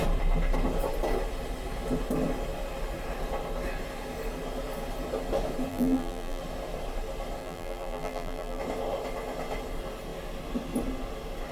on the train munich to zurich, near memmingen
recorded june 7, 2008. - project: "hasenbrot - a private sound diary"
Germany